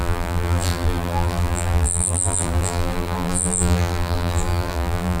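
Dark-eyed juncos calling: high, thin chips in an irregular pattern, with a quick run of four about two seconds in and two more a second and a half later, while an adult feeds a begging fledgling.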